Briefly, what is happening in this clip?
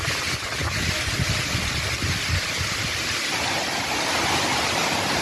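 Severe storm: strong wind rushing through trees and heavy rain, a steady hiss.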